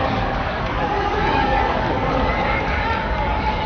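Footsteps of a pack of runners on an indoor track, with spectators' voices shouting and talking over them.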